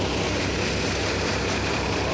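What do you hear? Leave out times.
Tractor-driven grain thresher running steadily at work: the tractor's diesel engine under load together with the thresher's drum and shaker, a constant mechanical noise with a regular low pulse.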